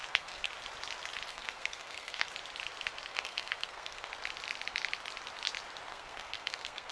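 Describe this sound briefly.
Rain falling, with frequent irregular sharp ticks of drops striking close to the microphone over a steady hiss.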